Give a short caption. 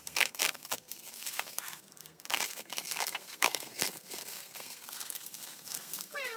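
Parcel being unpacked by hand: cardboard, packing tape and bubble wrap rustling and crinkling in irregular bursts, with sharp crackles and taps.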